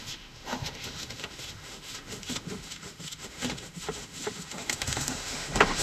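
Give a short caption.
Irregular light clicks and knocks.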